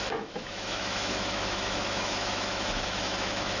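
Steady hiss with a low hum underneath, and one light knock about a third of a second in.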